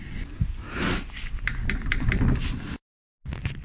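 Close-up handling noise: rustling and light scraping as a welded bracket is turned in the hand, with a few small clicks. It cuts off suddenly near the end.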